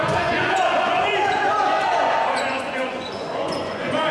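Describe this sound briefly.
Handball game sounds in an echoing sports hall: players and spectators shouting, with the handball bouncing on the wooden court.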